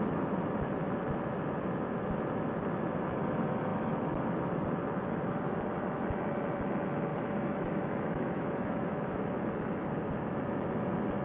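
Paramotor trike's engine and propeller running at a steady cruise under wind rush, heard through a Bluetooth headset microphone that cuts off the high end. The engine holds an even note, which the pilot reckons a fuel adjustment has smoothed out.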